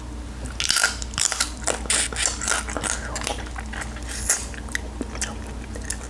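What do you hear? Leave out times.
A person eating seafood close to the microphone: chewing and biting, with many irregular sharp mouth clicks and smacks.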